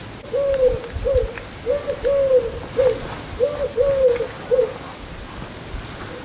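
A dove cooing: a series of soft coos in short phrases, each with a longer middle note and a short last note.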